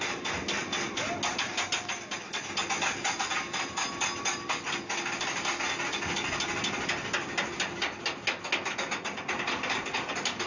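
Bolliger & Mabillard stand-up roller coaster train climbing its chain lift hill: the lift chain running and the anti-rollback ratchet clacking in a fast, even rhythm throughout.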